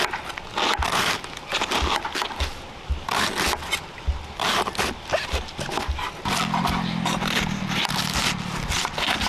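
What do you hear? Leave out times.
Kitchen knife shredding a fresh cabbage on a wooden board: a quick, uneven run of crisp crunching cuts, each blade stroke through the leaves ending in a light knock on the board.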